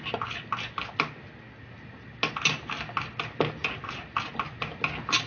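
Metal spoon stirring melted chocolate in a ceramic bowl, clinking against the bowl in quick light taps. The taps pause briefly in the middle and then resume, and the sound cuts off shortly before the end.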